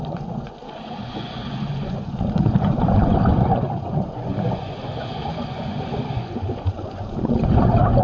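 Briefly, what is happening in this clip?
Muffled underwater sound heard through a camera housing on a dive.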